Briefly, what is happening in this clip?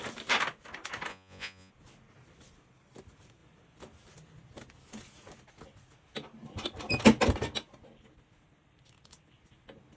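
A clamshell heat press being worked.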